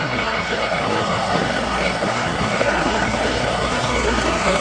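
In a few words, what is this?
freight train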